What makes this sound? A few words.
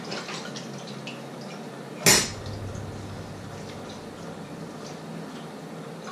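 water tap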